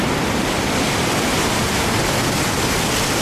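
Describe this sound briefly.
Ocean storm: heavy, large waves and high wind together as a dense, steady rush of noise that swells and eases slowly.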